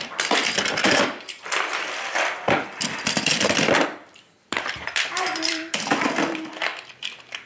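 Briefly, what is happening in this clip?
Wooden and plastic toy trains clacking against each other as they are gathered up by hand and dropped into a plastic storage bin, in a run of uneven clatters.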